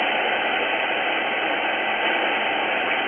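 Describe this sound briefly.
Tecsun S-2200x shortwave receiver's speaker giving a steady hiss of band noise in lower sideband as its tuning knob is turned up through the 80-metre band, with no station coming through.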